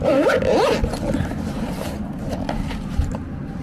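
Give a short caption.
Zipper pulled and fabric rustling as a nylon backpack and a black hard-shell zippered case are handled.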